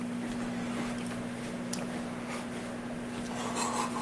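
Microwave oven running: a steady, even electrical hum with one strong low tone.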